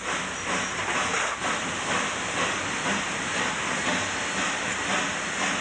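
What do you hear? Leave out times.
K-36 narrow-gauge 2-8-2 steam locomotive working hard upgrade under heavy tonnage, heard from inside its cab: a steady steam hiss with the exhaust pulsing in a regular beat.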